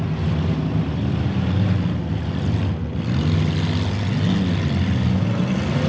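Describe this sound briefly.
Several demolition derby cars' engines revving loudly together, their pitch rising and falling over and over as the cars accelerate, back up and spin their tires on dirt.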